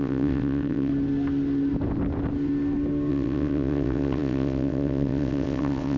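Engine of a purse-seine fishing boat under way, running at a steady, even pitch, with wind buffeting the microphone and a brief rush of noise about one and a half seconds in.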